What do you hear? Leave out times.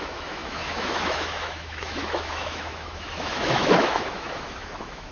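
Small ocean waves breaking and washing up a sandy beach.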